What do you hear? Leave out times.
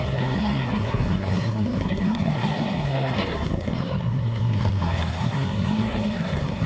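Compact demolition-derby car's engine heard from inside the stripped cabin, revving up and easing off again and again as the car manoeuvres.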